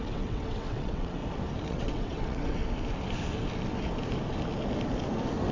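Wind buffeting the microphone of a camera on a moving bicycle: a steady, rough rush of noise.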